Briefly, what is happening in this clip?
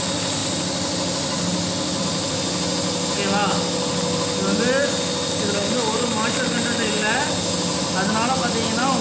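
Two-stage reciprocating air compressor, belt-driven by an electric motor, running steadily with a loud, even hum.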